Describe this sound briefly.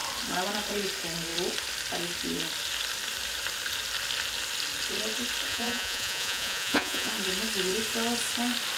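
Meat and sliced onions frying in a metal pot.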